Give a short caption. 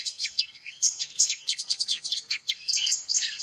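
Recorded lure calls of bar-winged prinia (ciblek) and sunbird (kolibri) mixed together: rapid, high chirps and short trills that come almost without a break.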